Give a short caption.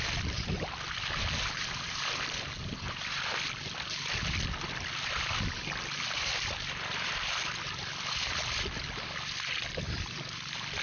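Wading through shallow muddy marsh water and thick floating water plants such as water spinach: a steady run of irregular sloshing, splashing steps, with the leaves and stems brushing and rustling.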